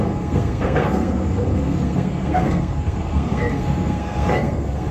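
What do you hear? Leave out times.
Heavy anchor chain clanking link on link as it is heaved in and drops into a steel chain locker, with irregular sharp metallic clanks over a steady loud mechanical rumble.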